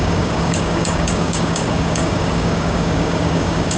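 Buttons on a small action camera pressed in quick succession while stepping through its menu: six short, high-pitched clicks within about a second and a half, then one more near the end. A faint steady low hum runs underneath.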